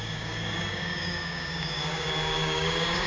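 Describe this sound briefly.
Hexacopter's electric motors and propellers humming steadily as it hovers.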